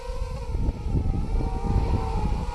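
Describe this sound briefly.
Racing quadcopter's brushless motors (2600 kV) and propellers whining, the pitch wavering up and down as the throttle changes, over a low gusty rumble of air on the microphone.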